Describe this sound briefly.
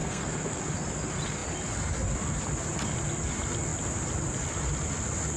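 A steady, high-pitched insect chorus over a low rumble of wind and movement from riding a bicycle along the path.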